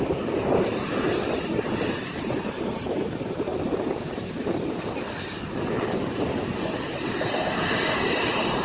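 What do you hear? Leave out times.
Bombardier CRJ regional jet's twin rear-mounted turbofan engines running at taxi power as it rolls slowly past.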